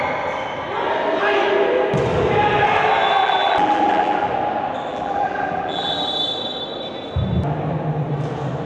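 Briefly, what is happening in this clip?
A volleyball being struck and bouncing on a gymnasium floor, repeated sharp hits echoing in the large hall, with players' voices calling out.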